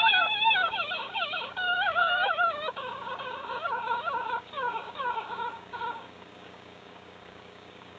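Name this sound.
fox cub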